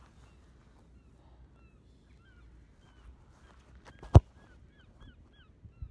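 A football struck once with a boot, a single sharp thump about four seconds in. Birds call repeatedly in the background with many short squeaky notes.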